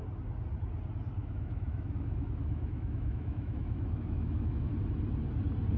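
Diesel-electric locomotive of an approaching freight train: a steady low rumble that grows louder toward the end.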